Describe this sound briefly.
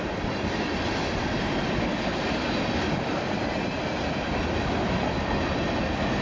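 Freight train of railroad tank cars rolling past at close range: a steady rumble and clatter of steel wheels on the rails, with a couple of brief faint wheel squeals.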